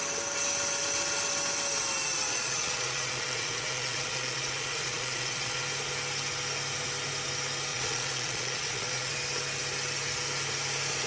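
Electric stand mixer running steadily with its flat beater creaming butter and sugar while beaten egg is trickled in, a motor hum with a whine. Its pitch drops slightly about two seconds in, and it starts to wind down right at the end.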